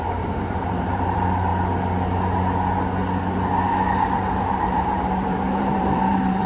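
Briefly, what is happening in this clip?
E233-7000 series electric train running at steady speed, heard from inside the car: a steady hum from the traction motors and inverter over the rumble of wheels on rail.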